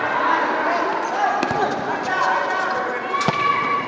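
A volleyball struck by hands during a rally: a few sharp smacks, the loudest about three and a half seconds in, over overlapping shouts and chatter from players and spectators.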